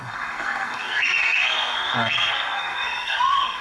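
Audience applauding and cheering, with a few high rising whistles.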